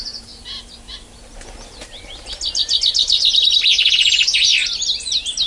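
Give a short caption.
A chorus of songbirds singing, many overlapping chirps and trills.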